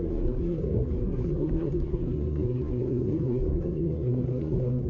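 A 150 hp Evinrude E-Tec two-stroke outboard running hard at racing speed, heard from on board. Its pitch holds steady over a rough rumble of hull and water noise.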